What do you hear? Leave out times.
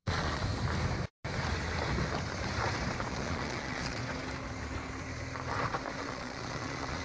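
Wind buffeting the phone's microphone from a moving vehicle on a dirt road, with the vehicle's rumble underneath.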